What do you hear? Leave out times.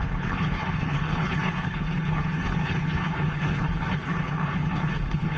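Motorcycle engine running steadily at cruising speed, mixed with wind and road noise, heard from a camera mounted on the bike.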